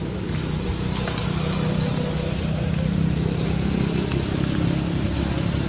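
Steady low hum of a distant engine over background noise, growing a little louder in the middle of the stretch and easing off near the end, with a few faint ticks.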